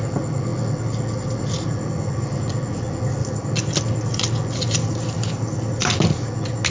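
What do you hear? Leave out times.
Small clicks and clinks of hard plastic topwater lures and their metal treble hooks and split rings being handled on a wooden table.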